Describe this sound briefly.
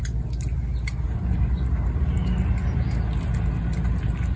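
Two cats eating wet chicken pâté from a plate, with faint, irregular chewing and licking clicks over a steady low background rumble.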